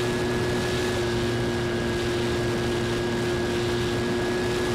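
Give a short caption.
Wind rushing over the Skywalker X-8's onboard camera while it glides.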